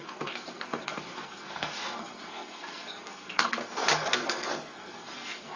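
Clear acrylic stamp block dabbed and rubbed repeatedly on an ink pad, a soft irregular tapping and scuffing. About four seconds in there is a short run of louder clacks and rustling as the ink pad is moved aside and the block set down on the card.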